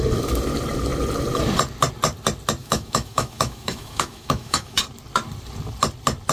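A steady hiss for about two seconds, then a fast, irregular run of sharp chopping taps, about four a second, as boiled pumpkin leaves for green saag are cut fine.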